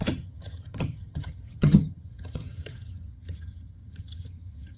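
Baseball trading cards being handled and flipped through, a few short card snaps and rustles about a second apart, then only faint ones.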